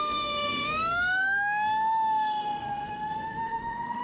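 Fire engine siren wailing, its pitch drifting slightly down, then climbing over about a second, dipping briefly, and slowly rising again.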